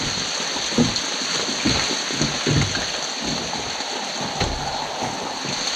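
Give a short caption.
Steady rain falling.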